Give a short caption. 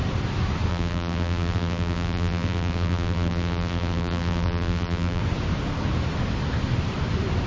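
Steady rushing noise with a low rumble underneath, even throughout, with no distinct events.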